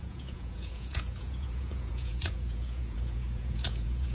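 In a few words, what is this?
knife whittling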